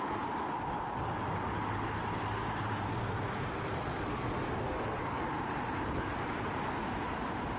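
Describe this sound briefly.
A siren heard faintly under steady road traffic noise.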